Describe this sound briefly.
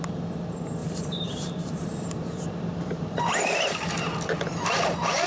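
Tamiya Frog RC buggy with a 19-turn Etronix brushed electric motor driving past.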